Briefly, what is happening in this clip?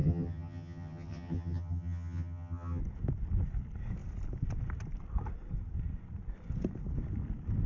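Mountain bike ridden fast down a dirt singletrack: tyres rumbling over the ground, with sharp knocks and rattles from the bike over bumps.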